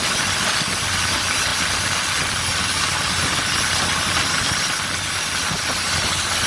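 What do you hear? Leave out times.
Longtail boat's engine running steadily under way, over a constant rush of wind and water.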